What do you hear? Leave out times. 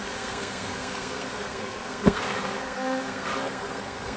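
Steady, close buzzing of a wild honey bee colony clustered on its exposed comb.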